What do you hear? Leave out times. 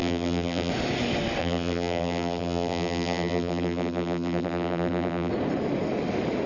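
Racing kart engines running hard, heard from onboard: the engine note rises and falls over and over as the kart accelerates and lifts off, with several engine notes overlapping from karts close by.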